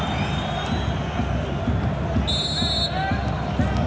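Steady crowd noise from a packed football stadium. About two and a half seconds in, a referee's whistle gives one short blast, the signal that the set piece can be taken.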